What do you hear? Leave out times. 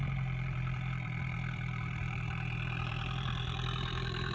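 Road and engine noise from inside a moving car. After a short break, an Abarth 595's turbocharged four-cylinder starts, flares briefly and settles into a steady idle, heard close behind at its exhaust.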